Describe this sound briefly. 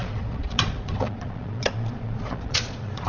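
Workbench handling noises.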